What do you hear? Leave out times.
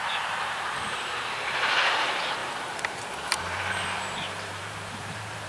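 Distant motor vehicle running: a broad rushing noise that slowly fades.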